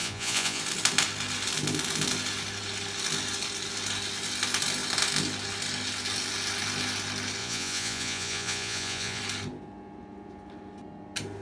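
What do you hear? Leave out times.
Stick (arc) welding on steel.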